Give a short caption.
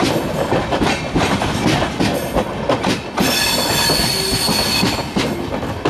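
Passenger coaches of an express train rolling past, their wheels clattering over the rail joints in a quick, uneven run of clicks.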